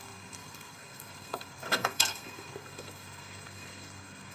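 Fish and ground spices sizzling in hot oil in a steel kadai, a steady frying hiss. A short cluster of clicks and scrapes from a spoon in the pan comes about one and a half seconds in.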